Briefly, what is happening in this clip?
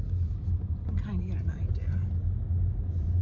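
A car driving, heard from inside the cabin: a steady low rumble of road and engine noise.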